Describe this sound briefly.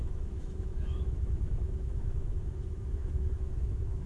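Running noise inside the cabin of a Seibu 001 series Laview electric limited express at speed: a steady low rumble of wheels on rail with a steady droning tone.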